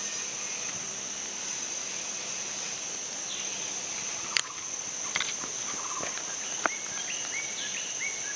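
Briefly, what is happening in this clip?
Tropical rainforest insect chorus: a steady, high-pitched drone of several tones running throughout.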